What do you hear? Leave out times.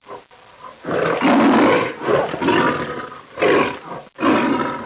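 A lion's roar like the one in the MGM film-studio logo, in about six roars and growls.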